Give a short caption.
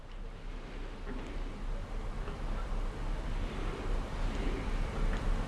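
Loud steady rushing noise with a deep low rumble, growing gradually louder.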